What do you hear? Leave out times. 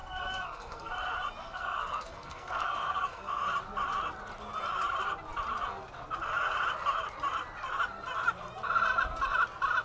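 Many caged laying hens calling together.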